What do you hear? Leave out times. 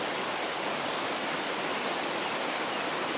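Mountain stream flowing, a steady rushing hiss of water.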